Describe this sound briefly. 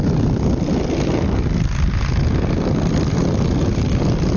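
Wind buffeting the camera microphone: a loud, uneven low rumble.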